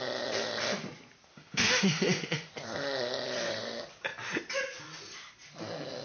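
A sleeping man snoring: a few separate snores, the loudest about two seconds in.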